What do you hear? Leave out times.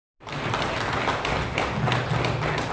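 A group of people applauding, a dense patter of hand claps.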